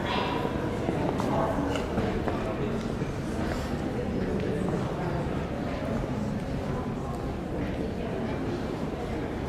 Londres, Royaume-Uni - National Gallery
Inside the National Gallery, Zoom H6
UK, 15 March 2016, 15:30